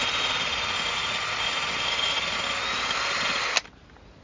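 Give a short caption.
Cordless drill running steadily, its bit boring calcium deposits out of the hose spout of a car's coolant outlet housing, with a steady motor whine.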